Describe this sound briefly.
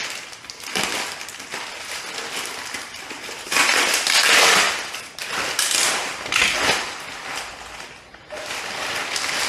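Plastic wrapping and cardboard boxes rustling and crinkling as a part is unpacked from packing peanuts, with a few knocks of cardboard and parts.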